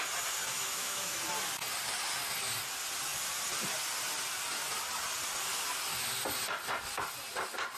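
A wooden rail knocking onto the upright posts of a bed frame as it is fitted and pressed down by hand: one knock near the start, then a quick run of sharp knocks in the second half, over a steady hiss.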